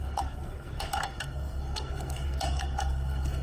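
Hand ratchet clicking in short, irregular runs as a thread tap is wound back out of the freshly tapped oil pan drain-plug hole, over a steady low hum.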